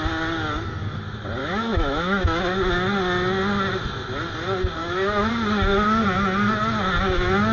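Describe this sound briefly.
KTM 85 SX's small two-stroke single-cylinder engine revving hard under a rider, its pitch constantly rising and falling with throttle and gear changes.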